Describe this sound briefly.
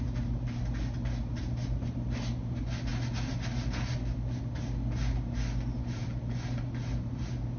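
Paintbrush stroking and dabbing on canvas in quick, repeated scratchy strokes, over a steady low hum.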